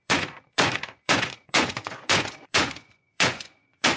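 A mallet repeatedly striking a 3D-printed, Kevlar-reinforced phone case on a wooden tabletop: about eight sharp blows at roughly two a second, each dying away quickly.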